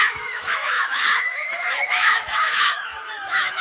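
A group of people screaming in celebration of a goal, several voices shouting at once, loudest right at the start.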